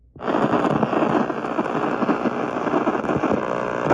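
Radio static from a Sony WM-F102 Walkman's FM/AM tuner, played through a small portable speaker: a loud crackling hiss that comes on abruptly about half a second in, with no station tuned in.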